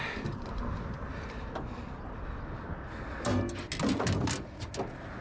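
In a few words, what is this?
boat hull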